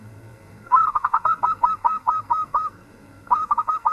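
Zebra dove (perkutut) cooing: a fast run of short staccato notes lasting about two seconds, starting about a second in, then a shorter run near the end.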